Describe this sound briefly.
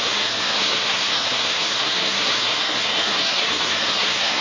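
Shallow stream water rushing steadily over a rocky riffle.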